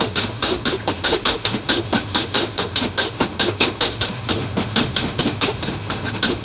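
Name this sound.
spatula in wok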